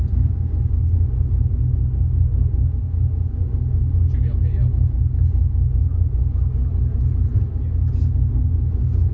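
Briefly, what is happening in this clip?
A fishing boat's engine running steadily, a low rumble under the deck, with faint voices and short clicks or knocks now and then.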